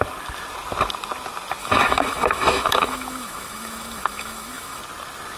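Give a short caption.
Muffled voices in short bursts with scattered sharp clicks and knocks.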